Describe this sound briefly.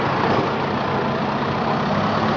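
John Deere tractor with a front loader, its diesel engine running steadily as it drives slowly past.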